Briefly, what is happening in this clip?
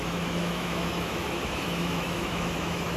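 Taiwan Railways electric express train moving past the platform at close range: steady running noise with a low pulsing hum.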